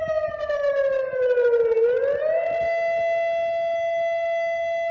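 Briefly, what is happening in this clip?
Turkish emergency alert alarm sounding: a loud, steady, horn-like tone.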